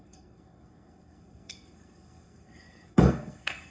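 A glass bottle of olive oil set down on a hard counter: a quiet stretch, then one sharp knock with a short ring about three seconds in.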